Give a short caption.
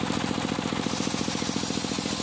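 Engine-driven circular sawmill ripping a medang log: the engine runs steadily with a rapid pulsing beat under the hiss of the big circular blade cutting through the wood.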